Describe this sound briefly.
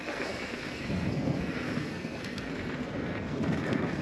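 Mountain bike descending a trail at speed: a steady rush of wind on the camera microphone and tyre noise on dirt and gravel, with frequent sharp clicks and rattles from the bike over the rough ground.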